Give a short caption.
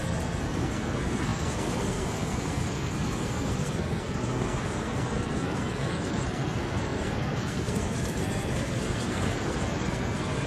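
Steady rush of fast, churning whitewater flowing through a lake spillway inlet, a constant noise heaviest in the low end.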